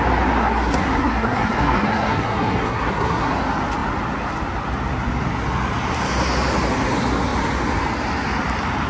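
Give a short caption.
Steady road-traffic noise from cars, an even rushing sound with a low rumble that holds level throughout, with no single car standing out.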